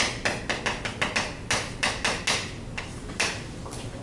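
Chalk tapping and scratching on a chalkboard as two words are written by hand: a quick, irregular run of short, sharp taps, then a single tap near the end.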